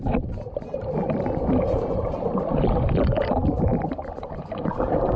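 Muffled underwater noise heard through a submerged camera: water sloshing and gurgling around it, with many small clicks and knocks.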